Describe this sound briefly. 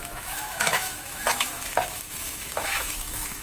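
Metal spatula stirring and scraping fish fried with kroeung paste in a non-stick frying pan, with a frequent clink and scrape of the spatula over the sizzle.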